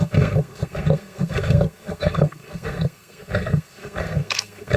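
Lions growling while feeding at a kill: a run of short, rough growls several times a second, loudest in the first couple of seconds and weaker after that.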